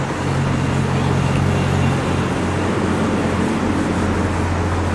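Board duster rubbing continuously across a whiteboard as a diagram is wiped off, with a steady low hum underneath.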